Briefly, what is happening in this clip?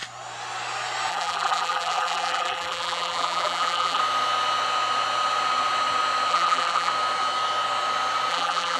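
Handheld heat gun running, a steady rush of blown air with a thin whine on top.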